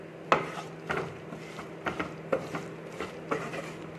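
Wooden spatula stirring okra in a non-stick frying pan, knocking and scraping against the pan about eight times at an uneven pace, over a faint steady hum. The sharpest knocks come about half a second in and near the end.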